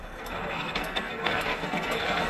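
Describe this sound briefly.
Hand-cranked flywheel drill press being turned, its gearing and feed clicking rapidly and steadily as the twist bit cuts into a mild-steel hook. A few separate clicks come first.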